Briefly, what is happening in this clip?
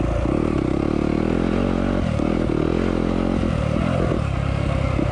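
Yamaha off-road motorcycle's engine running hard, its revs rising and falling again and again as it is ridden.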